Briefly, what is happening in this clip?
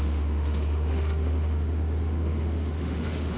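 Interior sound of a Bredamenarinibus M240 LS city bus under way.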